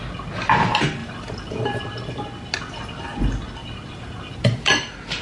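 Cooked instant noodles slid from a saucepan into a ceramic bowl with metal chopsticks: wet dripping and splashing as they drop in, with a few sharp clinks against the bowl, the loudest about four and a half seconds in.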